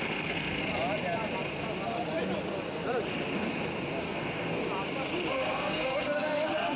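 Indistinct voices of people talking in the background over steady outdoor noise.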